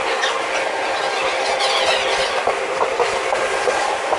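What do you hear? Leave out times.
Scattered light clicks and knocks as kitchen cabinet doors and a utensil drawer are handled.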